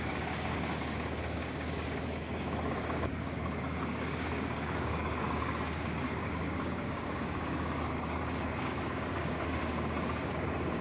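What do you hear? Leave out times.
Remote-control toy excavator working its digging arm, with a steady, unbroken engine-like running sound.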